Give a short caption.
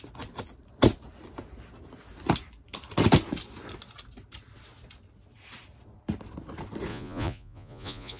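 A cardboard shipping box being opened by hand.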